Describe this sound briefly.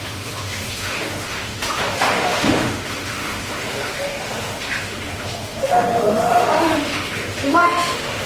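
Water from a wall tap running steadily, splashing onto a plastic toy held under the stream in a tiled shower room. Children's voices break in over it several times.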